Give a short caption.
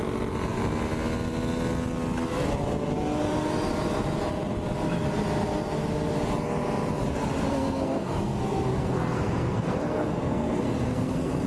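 Yamaha dual-sport motorcycle engine running at road speed, its pitch rising and falling with the throttle, over rushing wind noise.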